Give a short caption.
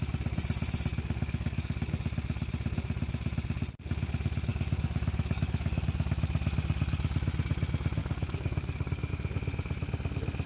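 Ducati 350 Desmo single-cylinder four-stroke being kick-started.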